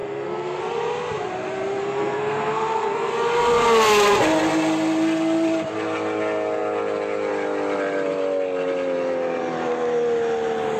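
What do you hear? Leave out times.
A supercar's engine comes closer, its note rising and growing louder as it accelerates.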